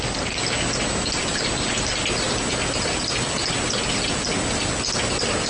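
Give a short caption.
Long-haired cat drinking by dipping a paw into water and licking it off her fur.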